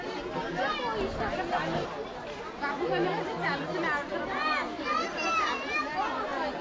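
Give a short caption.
Several people talking at once: unrecognised chatter of voices that runs throughout.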